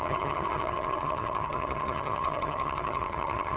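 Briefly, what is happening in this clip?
Small engine of an outrigger fishing boat (bangka) running steadily under way.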